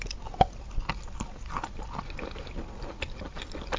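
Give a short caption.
Wet chalk being bitten and chewed right at a clip-on lavalier microphone: dense, irregular crunching and crackling.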